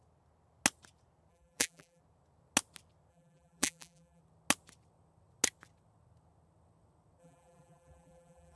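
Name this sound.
suppressed pistol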